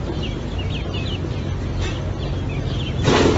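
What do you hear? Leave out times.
Ducklings peeping: a faint, steady stream of many short, high chirps.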